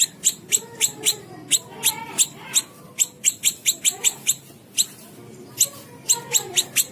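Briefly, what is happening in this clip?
Siri-siri kecil songbird singing: a fast string of sharp, high chipping notes in repeated bursts of several notes each, with softer, lower gliding notes in between.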